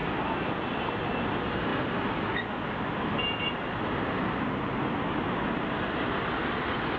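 Dense city traffic with cars driving past close by, a steady roar of engines and tyres. A couple of brief, faint high beeps sound about two and a half and three and a half seconds in.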